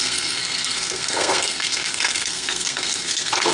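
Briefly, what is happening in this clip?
Mini Chinese sausages (lạp xưởng) frying in oil in a small pan, a steady sizzle full of fine crackles.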